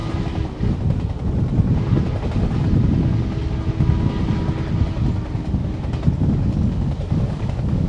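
Wind rushing and buffeting over the microphone, over the steady rumble of a passenger train running at speed, heard from a coach window.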